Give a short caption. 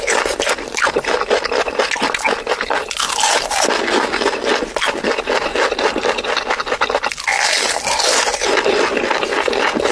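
Close-miked mouth sounds of a person biting into and chewing whole chicken: a dense run of crackles and wet clicks.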